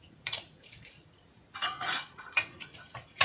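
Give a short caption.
Steel ladle scraping and clinking against a kadhai and steel bowls while chicken curry is stirred and served out, in irregular taps and short scrapes.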